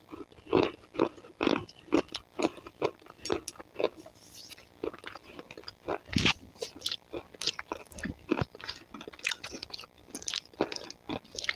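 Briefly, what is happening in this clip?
Water-soaked slate stone crunching as it is bitten and chewed close to the microphone: a long run of sharp, irregular crunches, some much louder than others.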